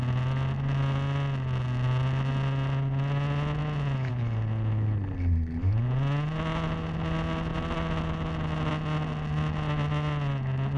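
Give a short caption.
Snowmobile engine running hard under load, its pitch rising and falling as the throttle changes.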